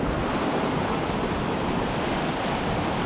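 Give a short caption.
Steady rushing of a swollen, fast-flowing river current, with some wind on the microphone.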